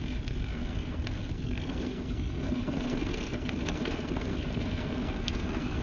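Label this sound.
wind noise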